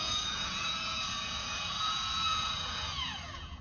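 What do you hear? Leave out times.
Motorised roof vent lid whining steadily as it opens.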